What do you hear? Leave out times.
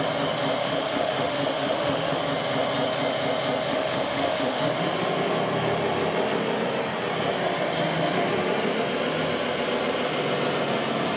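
Radio-controlled model construction machines running: a steady mechanical whir of small motors and gearing.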